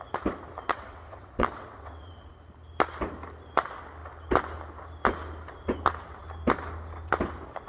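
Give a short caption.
Distant aerial fireworks display.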